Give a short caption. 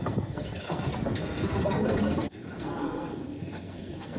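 Steam locomotive moving slowly at close range.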